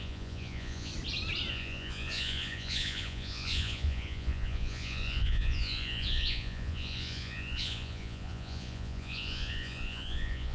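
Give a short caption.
Birds singing and chirping continuously, many short rising notes repeating and overlapping, with a faint low rumble underneath.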